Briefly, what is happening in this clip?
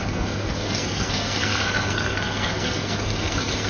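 Kitchen tap running in a thin stream onto diced pomelo pith in a plastic colander, splashing as hands squeeze and rinse the pith under it, with a steady low hum beneath.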